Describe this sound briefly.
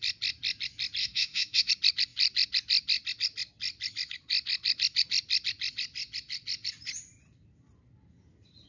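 Female plain prinia (prenjak sawah) giving its long rattling 'ngekrek' call, a fast string of sharp clicks.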